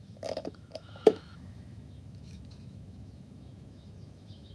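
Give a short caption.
Plastic scale-model parts being handled as engine bearers are fitted into a nacelle assembly.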